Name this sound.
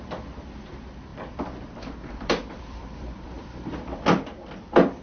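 plastic panel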